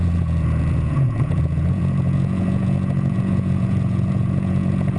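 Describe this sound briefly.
Dirt bike engine running under way, heard close up from on the bike.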